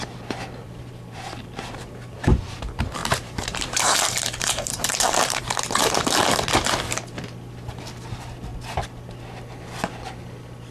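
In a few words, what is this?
card pack wrapper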